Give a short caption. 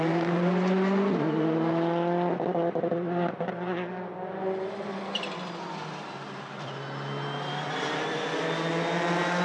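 Citroën C3 R5 rally car's 1.6-litre turbocharged four-cylinder engine accelerating hard through the gears.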